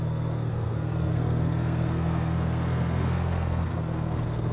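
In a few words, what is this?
motorcycle engine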